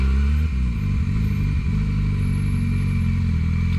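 Yamaha YZF-R1 inline-four engine idling; the revs rise a little and drop back in the first second, then hold steady.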